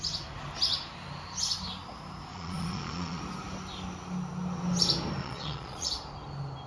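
Birds chirping: short high chirps every second or so, over steady outdoor background noise and a low hum that fades out near the end.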